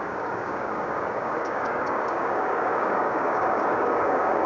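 Airbus A380's four jet engines at takeoff thrust just after liftoff: a steady rushing roar with faint whining tones, slowly growing louder as the airliner climbs toward the listener.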